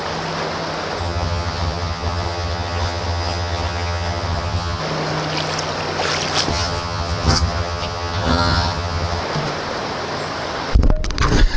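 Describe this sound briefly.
River water flowing steadily.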